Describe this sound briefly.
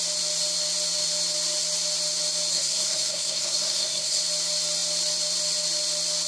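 High-speed spindle of a small CNC milling machine running with a steady high-pitched whine while its cutter machines an aluminium part under coolant.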